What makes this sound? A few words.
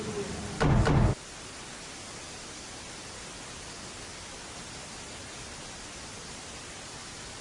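door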